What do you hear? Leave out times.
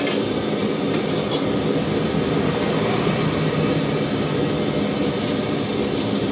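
Steady noise of the wok stove running.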